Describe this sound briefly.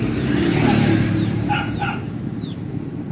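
Engine noise of passing road vehicles, swelling and fading.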